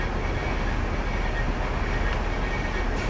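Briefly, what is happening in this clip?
Steady rumble of a bowling alley: balls rolling down the lanes and the ball return and pinsetter machinery running.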